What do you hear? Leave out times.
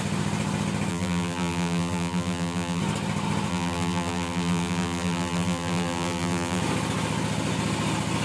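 Large vertical band sawmill running steadily, a constant machine drone with the hiss of the band blade cutting through wood as timber is fed past it.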